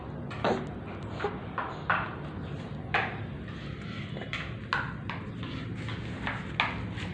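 A series of short, sharp clicks, about nine, irregularly spaced, over a steady low hum.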